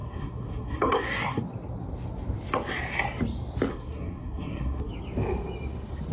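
Scattered sharp knocks and scraping of kitchen utensils against a board or dish: two close knocks about a second in, one near the three-second mark, and a few lighter ones later.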